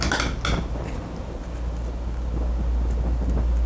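Hands handling folded fabric and a pair of scissors on a tabletop: a few light clicks and rustles in the first second, then only a steady low room hum.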